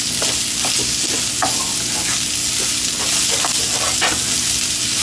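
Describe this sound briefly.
Dry rice and chopped onion sizzling as they fry in oil in a frying pan, the stage of browning the rice for red rice.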